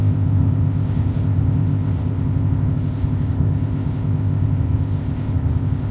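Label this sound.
hum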